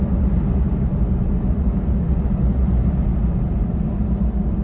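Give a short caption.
Truck driving along a paved road, heard from inside the cab: a steady low rumble of engine and tyre noise with a faint engine hum that drifts slightly in pitch.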